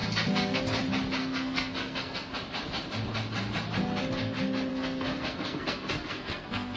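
Durango & Silverton narrow-gauge passenger cars rolling past, their wheels clicking fast and evenly on the rails, about five clicks a second. Held tones that change pitch in steps run underneath.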